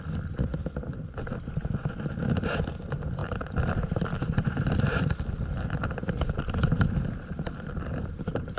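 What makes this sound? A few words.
paddleboard water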